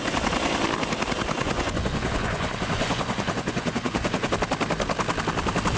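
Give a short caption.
Bell UH-1H Huey helicopter, a single turboshaft engine driving a two-blade main rotor, running loud and steady while it hovers low over water, drafting through its snorkel hose with rotor wash spraying the surface.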